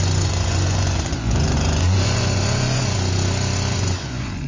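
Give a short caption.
Husqvarna 372XP two-stroke chainsaw cutting through a conifer stump at full throttle, with rev swoops as it bites.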